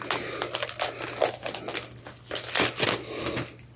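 Foil hockey card pack wrapper crinkling and rustling in the hands as it is torn open, in irregular crackles with a louder crinkle about three seconds in.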